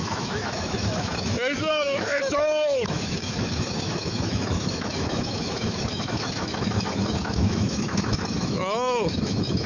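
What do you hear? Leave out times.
The Giant Dipper's wooden roller coaster train rumbles along its track in a steady running noise.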